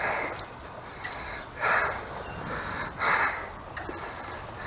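A man breathing hard close to the microphone, three breaths about a second and a half apart.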